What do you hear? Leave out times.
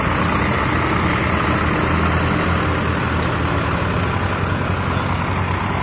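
Tractor diesel engines working under heavy load while towing a tractor bogged in mud.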